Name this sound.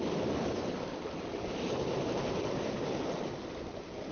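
sea waves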